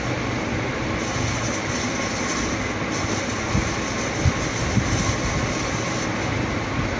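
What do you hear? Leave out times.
Motorcycle riding at low speed: a steady engine hum and road noise.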